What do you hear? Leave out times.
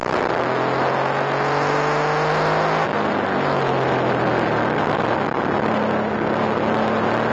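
Porsche 964 Turbo's turbocharged flat-six engine at racing speed, heard from inside the cabin over wind and road noise. Its pitch climbs again and again through the gears and drops at each shift.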